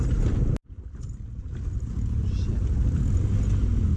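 Suzuki DR650 dual-sport motorcycle ridden over a rough dirt track: a steady low rumble of engine and riding noise. It cuts off suddenly about a second in, then swells back up to full level.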